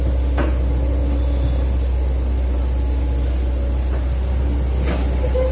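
Hitachi hydraulic excavator's diesel engine running steadily under digging work, a low drone with a steady hum, with two sharp knocks, about half a second in and near the end.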